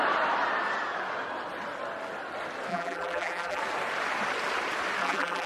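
A large audience laughing and clapping.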